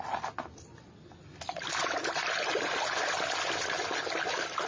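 Hand swishing a small plastic toy bus through a tub of water: continuous loud splashing and churning that starts about one and a half seconds in. Before it, a few light knocks of plastic toys against a plastic basket.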